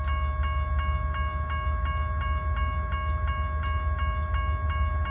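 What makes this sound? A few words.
crossing bell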